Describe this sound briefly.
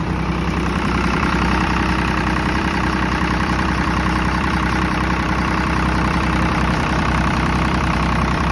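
Kirloskar 3R-1040 three-cylinder diesel engine of a 30 kVA generator set running steadily after a complete overhaul.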